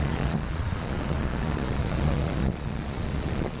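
Fast creek water rushing over rapids, with wind buffeting the microphone.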